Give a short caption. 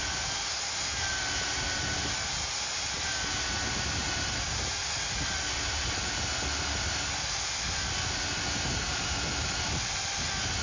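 Electric drill in a drill stand boring a wide hole into a clamped wooden block.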